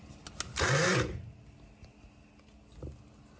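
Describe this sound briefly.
Personal cup blender puréeing fresh tomatoes into paste.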